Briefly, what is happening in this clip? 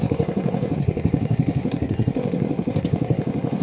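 A small engine running steadily at one constant speed with a fast, even pulse.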